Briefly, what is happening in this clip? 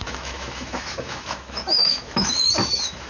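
Three-and-a-half-week-old Vizsla puppies nursing and giving a few short, high-pitched squeaks and whimpers.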